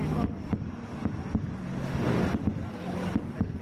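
Aerial fireworks shells bursting: a string of sharp bangs, about eight in four seconds, some in close pairs, over a steady background hiss.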